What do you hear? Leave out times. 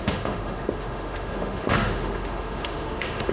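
Rubber sealing gasket being pressed by hand into the rim of a stainless steel pressure cooker lid: scattered light clicks and rubbing.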